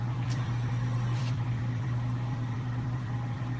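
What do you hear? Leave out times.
Steady electric-motor hum of running shop machinery.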